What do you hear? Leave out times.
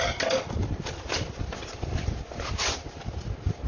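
Scissors cutting open a plastic courier mailer.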